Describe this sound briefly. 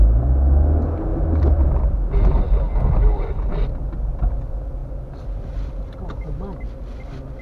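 Car cabin.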